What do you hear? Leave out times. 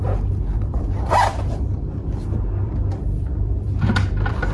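Plastic toy vehicles knocking and rattling as a child rummages through a basket of toys: rustling with a handful of short clatters.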